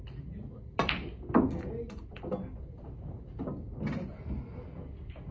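Snooker balls knocking: two sharp clicks about half a second in, half a second apart, then several fainter knocks as the balls run on.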